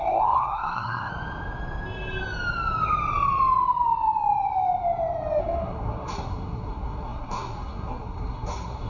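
A fire engine's wailing siren sweeps up in pitch for about a second and a half, then falls slowly over about four seconds before it fades. Over a steady traffic rumble, from about five and a half seconds in, a short hiss repeats roughly once a second.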